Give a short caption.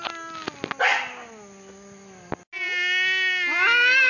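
Two cats in a face-to-face standoff, yowling: about five long, wavering caterwauls that rise and fall in pitch, the warning calls of a cat confrontation.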